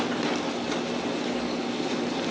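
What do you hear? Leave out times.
Kittens playing with toys in a wire playpen: scattered faint knocks and clicks over a steady hum.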